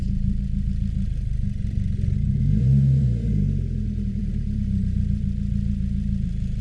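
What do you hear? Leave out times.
Turbocharged 2.0-litre flat-four of a 2015 Subaru WRX, with a muffler-delete axle-back exhaust, heard from inside the cabin as a deep, steady drone at low speed. The revs rise and fall briefly several times.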